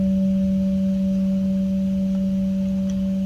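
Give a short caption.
Singing bowl ringing with a low steady tone and fainter higher overtones.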